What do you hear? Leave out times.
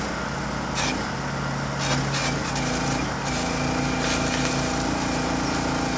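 A small engine running steadily.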